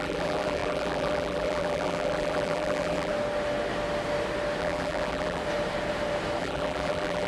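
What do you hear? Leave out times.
Gas-fired crucible furnace running: a loud, steady rushing noise from the burner and blower, with one constant humming tone over it.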